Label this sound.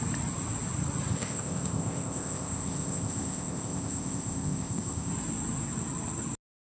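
background rumble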